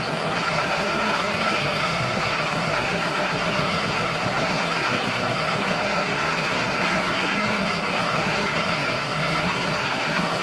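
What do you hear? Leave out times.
Perkins four-cylinder diesel engine of an old Chamberlain tractor crane running steadily on all four cylinders at a raised idle, wound up because it cuts out when set too low.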